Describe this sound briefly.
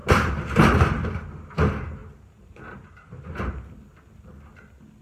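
Caged plastic IBC totes being shoved into place on a flatbed trailer: a series of knocks and thumps.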